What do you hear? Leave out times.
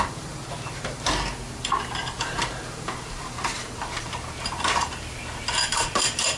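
Scattered light clicks and taps as an umbrella top is screwed down onto the threaded rod of a statue water feature.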